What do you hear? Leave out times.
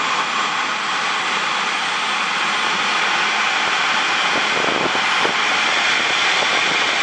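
JetCat P160SE turbine of a radio-controlled A-4 Skyhawk jet running with a steady rushing whine.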